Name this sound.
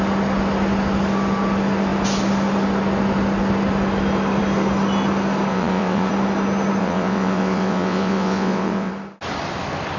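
jet engine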